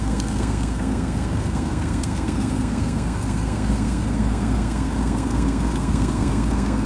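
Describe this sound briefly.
A fire engine's motor running steadily as it pumps the hose lines, under a continuous rushing hiss of the burning house and water spray from the hose streams.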